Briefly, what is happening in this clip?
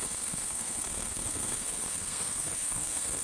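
Band sawmill running steadily while it saws dry teak into 2 cm boards.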